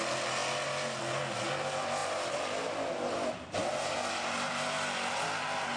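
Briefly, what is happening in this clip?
Lifted monster truck's engine revving hard on a dirt track.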